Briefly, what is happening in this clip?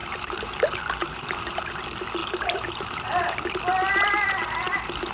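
Water trickling steadily, a continuous splashing haze.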